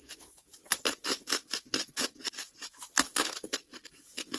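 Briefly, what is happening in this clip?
Lump charcoal being bitten and chewed: a dense, continuous run of crisp crunches and crackles as the brittle pieces break between the teeth.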